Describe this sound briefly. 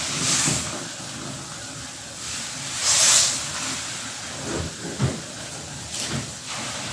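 Foam-soaked sponges squeezed and wrung by hand in a tub of soapy suds.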